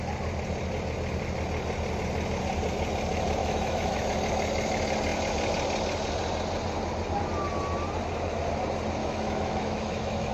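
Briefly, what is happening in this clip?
Diesel engine of a Hino bus idling steadily, a low, even rumble, with voices in the background.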